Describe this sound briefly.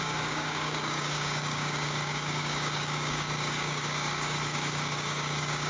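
Electric arc welding on steel sheet.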